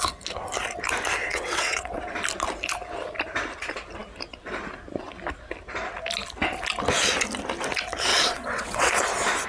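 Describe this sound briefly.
A person chewing and biting mouthfuls of fried pork and rice, eaten by hand, with many sharp irregular mouth clicks.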